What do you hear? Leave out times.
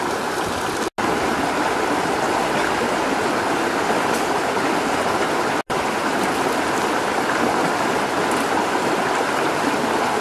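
A shallow river rushing over rocks in a steady wash.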